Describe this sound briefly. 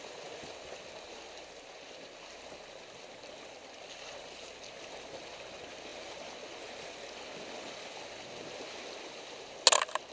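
Steady rush of water as an off-road SUV's tyres wade through a shallow stream bed.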